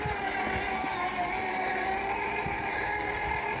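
Motorized wheelbarrow's electric drive running with a steady whine, with a few soft knocks.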